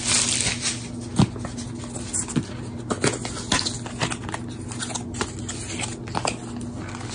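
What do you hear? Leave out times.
Opening a long cardboard kit box by hand: tape being slit and torn, cardboard scraping, and plastic wrap crinkling, broken by scattered sharp taps and knocks as the box is handled and the rolled canvas is pulled out.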